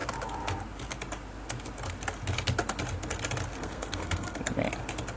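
Typing on a computer keyboard: quick, irregular keystrokes.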